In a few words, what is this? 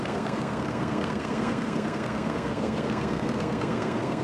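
race car engine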